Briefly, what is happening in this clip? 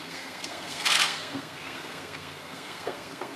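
Camera shutters firing in short rapid bursts, about ten of them spread irregularly, over a low room murmur.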